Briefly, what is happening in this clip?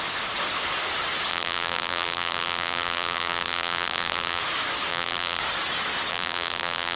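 Hailstorm with heavy rain pelting down: a loud, dense, steady hiss of hailstones and rain striking the ground.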